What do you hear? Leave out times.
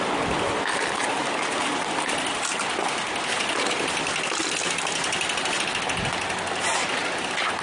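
Bicycle being ridden along a paved road: steady tyre and wind noise with a scatter of sharp clicks and rattles from the bike.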